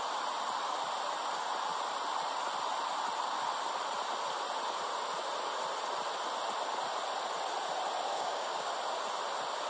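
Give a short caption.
Womb sound played to soothe babies: a steady, even whooshing hiss with no heartbeat or other beat in it.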